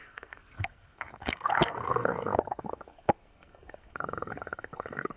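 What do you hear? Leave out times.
Sea water heard through a submerged camera: muffled gurgling and a steady scatter of small clicks and crackles, with a few louder gurgling bursts.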